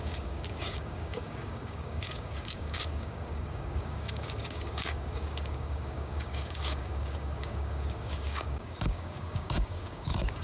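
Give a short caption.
Hand work at a food-preparation spot: scattered sharp clicks, taps and scrapes of utensils being handled.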